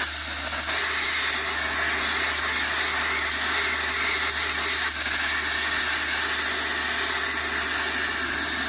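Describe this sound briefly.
Oxygen thermal lance burning into a steel shaft.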